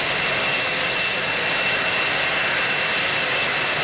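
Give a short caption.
Airbus A321's twin jet engines running as the airliner rolls along the runway: a steady rush of jet noise with a thin high whine over it.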